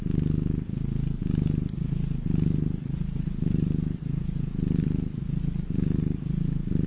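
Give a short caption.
A ginger kitten purring steadily as it dozes off.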